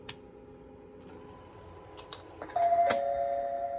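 JR West Techsia SG70 simple ticket gate sounding its error alarm after a ticket was inserted face-down: a few sharp clicks, then a loud, steady two-note tone starting a little before three seconds in.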